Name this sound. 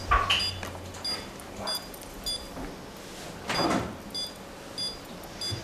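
patient monitor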